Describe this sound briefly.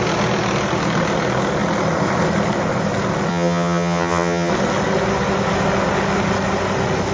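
Helicopter close overhead.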